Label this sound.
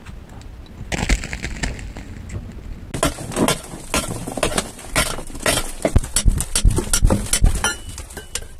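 hammer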